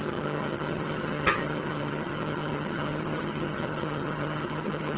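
Steady low hum and hiss from fish-tank equipment, with a high-pitched pulsing chirp repeating about five times a second. A single click about a second in.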